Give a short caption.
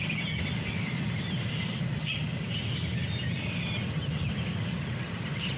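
Newly hatched chicks and a duckling peeping in a brooder: short, high peeps scattered throughout.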